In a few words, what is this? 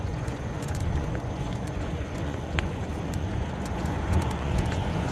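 bicycle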